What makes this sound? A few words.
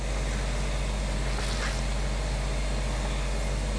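electrical hum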